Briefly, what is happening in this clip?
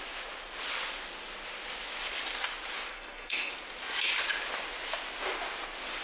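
Handling noise from a phone carried while filming: faint rustling over room hiss, with a few sharp clicks.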